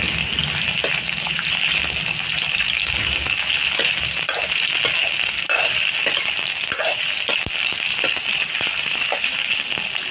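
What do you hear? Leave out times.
Sliced onions sizzling steadily in hot oil in a karahi, with a spatula scraping and clicking against the pan now and then as they are stirred.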